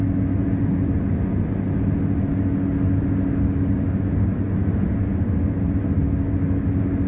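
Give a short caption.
In-cabin engine and road noise from a car cruising at steady speed on a highway: a steady low drone with an even hum underneath that holds constant throughout.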